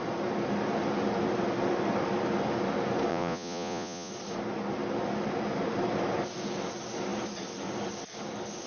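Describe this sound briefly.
Spray gun hissing as wood finish is sprayed, the hiss stopping and starting again several times between passes, over a steady machine hum.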